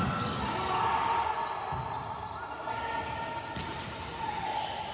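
Volleyball rally in a large, echoing sports hall: several sharp knocks as the ball is struck and hits the wooden floor, with players' voices in the background.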